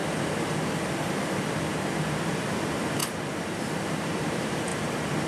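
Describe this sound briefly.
Steady cockpit noise of an Airbus A320 taxiing at low speed: the hum of its engines at idle mixed with the rush of the air-conditioning.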